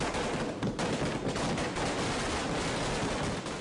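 A string of firecrackers going off in a rapid, continuous crackle of sharp pops, starting just after the start and easing off near the end.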